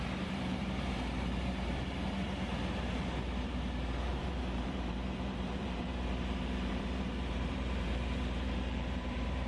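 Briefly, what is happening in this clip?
Caterpillar C9 diesel engine of an Atlas Copco ROC F9CR crawler drill rig running steadily, with a thin steady whine over the deep engine sound.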